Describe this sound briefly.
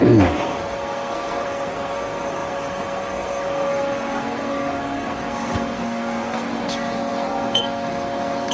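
Tool-changer carousel of a Haas VF-2SS CNC machining centre being jogged round pocket by pocket over a steady machine hum.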